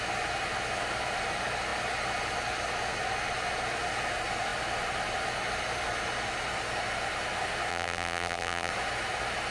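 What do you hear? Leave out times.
Electric heat gun switched on.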